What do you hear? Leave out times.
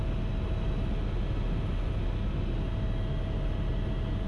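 Tour helicopter in flight, heard from aboard.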